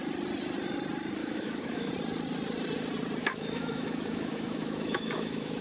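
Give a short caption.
Outdoor ambience: a steady low rumble like distant traffic.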